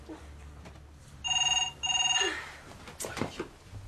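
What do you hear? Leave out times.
Telephone ringing in a double-ring pattern.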